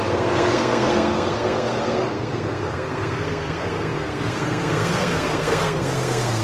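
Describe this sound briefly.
Several dirt late model race cars' V8 engines running laps around a dirt oval, the engine note rising and falling as the cars pass and go through the turns.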